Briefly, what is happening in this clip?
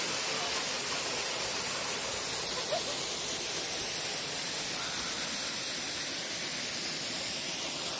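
Waterfall spilling down a rock face: a steady, even rush of falling water.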